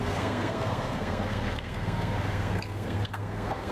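A steady rushing noise over a low hum that lasts about four seconds and then fades.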